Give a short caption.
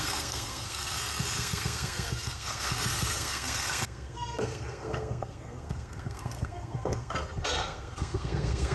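Payasam cooking in a pan of boiling milk on a gas stove.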